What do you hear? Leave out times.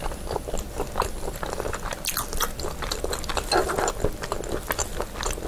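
Close-up eating sounds of chewy, gelatinous spicy braised ox foot being bitten and chewed: wet, sticky mouth noises with many short, irregular clicks.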